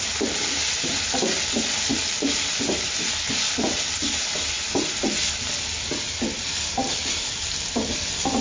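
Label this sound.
frying potatoes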